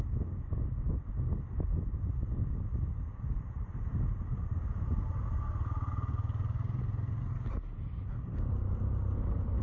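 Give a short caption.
Motorcycle engine running steadily under way on a dirt and gravel track, heard from the rider's own bike.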